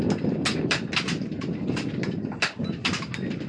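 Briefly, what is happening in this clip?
Many air rifles firing along a benchrest line.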